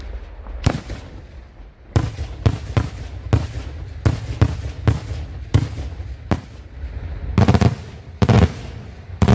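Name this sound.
fireworks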